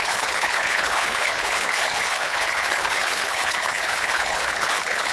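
A crowd of football supporters and players clapping together: dense, steady applause.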